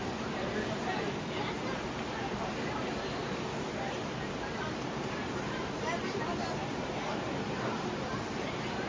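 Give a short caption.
Indistinct voices and chatter over a steady background noise in a large gym, with no single voice standing out.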